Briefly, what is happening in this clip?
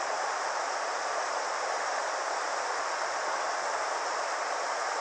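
Steady rushing of a mountain river's rapids.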